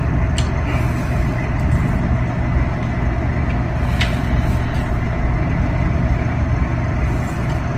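Steady low background hum, with a few faint clicks.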